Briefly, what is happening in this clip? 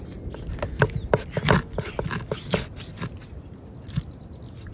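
Knife chopping a whole carp into steaks on a wooden cutting board.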